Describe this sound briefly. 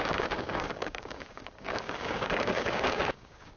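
Plastic potting-soil bag crinkling and rustling as gloved hands scoop and pour soil into a stone container, with soil pattering and scraping.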